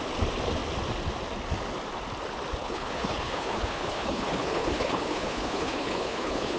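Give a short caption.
Small waves washing and splashing over the rocks at the water's edge, a steady surf hiss.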